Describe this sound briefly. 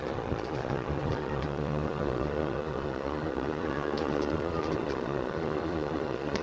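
A vehicle driving along a paved road: a steady engine hum with road and wind noise.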